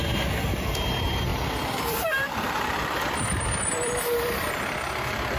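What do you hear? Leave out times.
Fire ladder truck's engine running with a steady low rumble, with faint high beeps coming on and off.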